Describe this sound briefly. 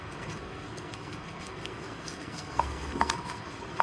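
A cloth rubbing and wiping inside the plastic housing of a cooler's submersible water pump.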